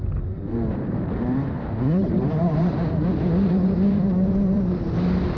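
Dirt bike engine under riding load: the revs drop off at the start, climb hard about one and a half seconds in, then hold high with small rises and dips along a straight.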